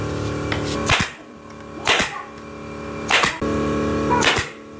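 A nail gun driving brads, four sharp shots about a second apart at an uneven pace, as pine edge trim is fastened to a table top. A faint steady hum runs underneath.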